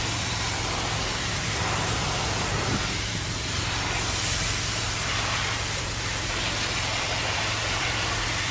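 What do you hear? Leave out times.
Pressure washer running: a steady small-engine hum under the hiss of the water jet spraying the aluminum pigeon crates.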